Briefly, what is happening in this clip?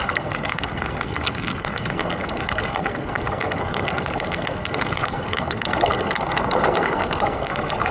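Shallow-water underwater ambience: faint scattered clicks and ticks throughout.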